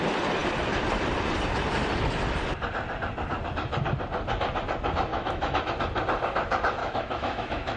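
Steam-hauled sugar-cane train: loaded cane wagons rumble and clack over the rails. About two and a half seconds in, the sound changes to the steam locomotive's steady, rapid exhaust chuffs, several beats a second.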